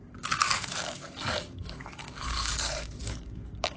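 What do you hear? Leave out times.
Someone biting into and chewing a crispy batter-fried eggplant fritter.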